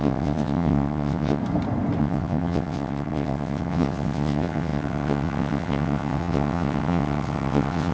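Steady road and engine noise inside a moving car's cabin, strongest in the low range, with scattered faint ticks.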